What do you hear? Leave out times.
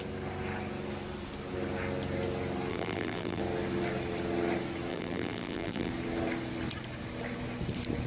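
An engine running steadily.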